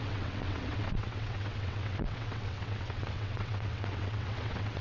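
Background noise of a 1940s film soundtrack during a pause in the narration: steady hiss with a constant low hum, broken by a few short clicks, the loudest a little after two seconds in.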